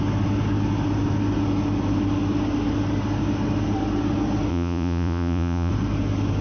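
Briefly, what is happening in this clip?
Komatsu PC200 hydraulic excavator's diesel engine running steadily under load as it digs and swings.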